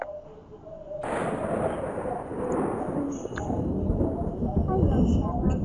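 Thunder: a sudden crack about a second in, followed by a long low rumble that builds and is still going at the end.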